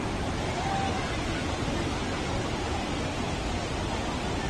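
Steady rush of a waterfall in flood and the overflow water pouring across and over a concrete weir. Faint voices of people sound here and there.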